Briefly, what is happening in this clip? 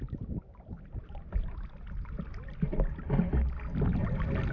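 Water sloshing and splashing around legs in rubber waders wading through deep water, coming in long surges with each stretch of wading and easing off in between, over a low rumble.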